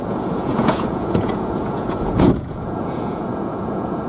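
Car passenger door opened and slammed shut. The slam comes about two and a half seconds in and is the loudest sound, over steady background noise.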